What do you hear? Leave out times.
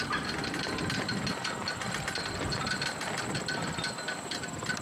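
A horse trotting, its hoofbeats on the arena footing heard as a run of short clicks, over a steady high-pitched whine.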